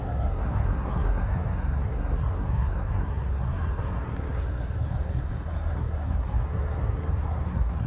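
Steady wind and road noise from a motorcycle riding at highway speed, heard through the rider's camera microphone, with heavy low rumble from wind buffeting.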